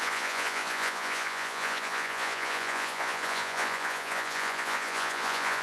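Audience applauding: dense, steady clapping that holds an even level throughout.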